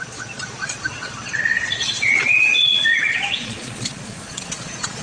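Birds calling: a run of short whistled notes, then a quick trill and a few whistles that rise and fall, loudest about two to three seconds in. Faint ticks and rustles sound underneath.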